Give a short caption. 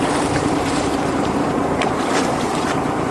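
Steady wash of sea and wind noise on a fishing boat, with a faint low hum and a few light knocks.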